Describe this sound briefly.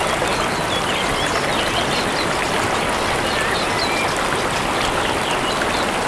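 Steady rush of water from a flowing mountain stream, with brief louder splashes now and then.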